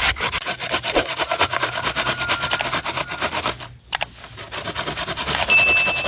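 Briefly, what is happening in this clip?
Fresh coconut flesh being grated on a hand-held metal grater over an aluminium bowl: quick rasping strokes in a steady rhythm.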